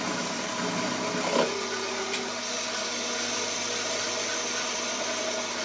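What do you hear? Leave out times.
Metal lathe running with a drill bit boring into a spinning stainless steel bar.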